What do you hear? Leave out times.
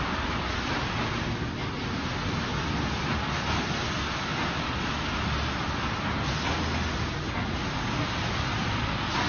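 Automatic plywood belt sanding line running: a steady, loud, even hiss of the sanding machine and its conveyors.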